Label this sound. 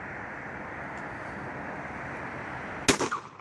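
gunshot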